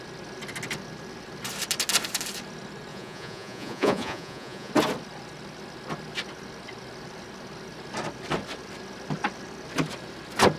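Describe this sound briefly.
Metal workshop handling and welding on a small scrap-metal figure in a bench vise: scattered metal clinks and knocks.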